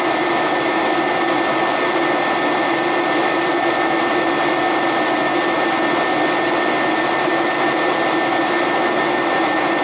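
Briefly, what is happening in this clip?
Steady in-flight cabin noise of a Boeing 737-800 heard beside its CFM56-7B turbofan engine: an even rush of engine and airflow with a low hum and a thin high tone held throughout.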